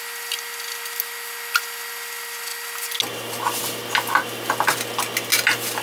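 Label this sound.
screwdriver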